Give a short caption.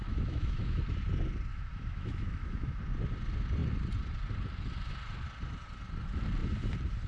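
Wind buffeting the microphone: an uneven, gusting low rumble, with a faint steady high tone underneath.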